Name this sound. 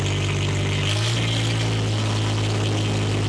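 boat engine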